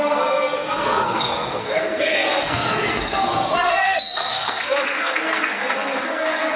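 Voices calling and shouting across an echoing gym during a basketball game, with a basketball bouncing on the court floor.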